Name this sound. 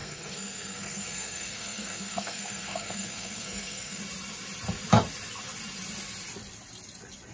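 water tap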